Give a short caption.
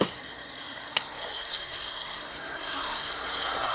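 Frog-like croaking.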